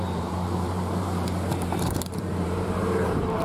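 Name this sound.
engine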